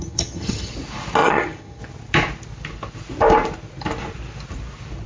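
A sharp click at the start as a spring bar snaps free of the watch lug. It is followed by three clinks of small metal parts about a second apart, the first the loudest, as the metal expansion bracelet and tools are handled on the bench.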